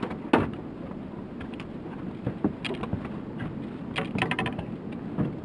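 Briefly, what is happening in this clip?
Fishing tackle and gear being handled in a small aluminum boat: scattered clicks, clinks and knocks.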